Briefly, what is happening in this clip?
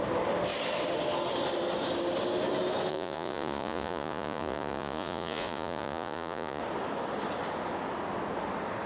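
City street traffic: vehicles passing and idling at an intersection, a steady mix of engines and tyre noise.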